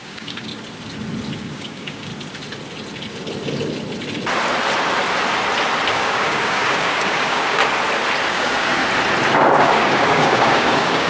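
Thunderstorm: steady rain hiss with low rumbling thunder. The rain suddenly gets louder about four and a half seconds in, and a sharp, close thunderclap about nine and a half seconds in is the loudest moment.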